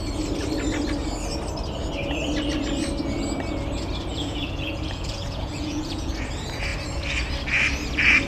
morning chorus near the lake with distant traffic sounds